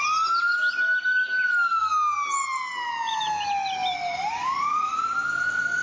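Ambulance siren wailing: the pitch rises for about two seconds, falls slowly for nearly three, then rises again before cutting off abruptly near the end.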